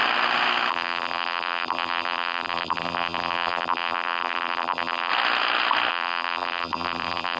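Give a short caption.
WWV time signal on 10 MHz shortwave.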